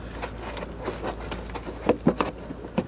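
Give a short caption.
Irregular clicks, knocks and scrapes of a gloved hand working at a heater core hose coupler, rocking it to work it loose, over a low steady hum.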